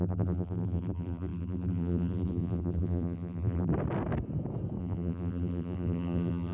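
Engine of a radio-controlled aerobatic model airplane flying overhead: a thin, distant drone that drifts slightly up and down in pitch. It sits under heavy wind rumble on the microphone.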